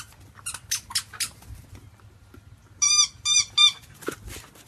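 A dog's squeaky toy squeaking three times in quick succession, short and high-pitched, about three seconds in, as a black puppy chews it. A few faint clicks come before.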